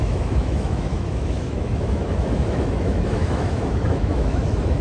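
Freight train of autorack cars rolling past close by: a steady, loud rumble of wheels on rail, with wind buffeting the microphone.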